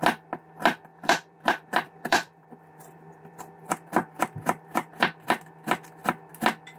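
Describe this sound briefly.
A cleaver-style kitchen knife chopping and dicing an onion on a plastic cutting board.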